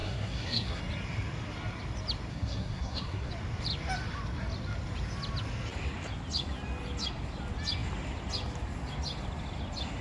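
Birds chirping: short, high calls repeating about once a second, over a steady low rumble.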